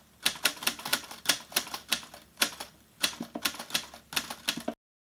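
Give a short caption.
Manual typewriter typing a short line: the typebars strike the paper one key at a time in an uneven rhythm, with short pauses between groups of letters.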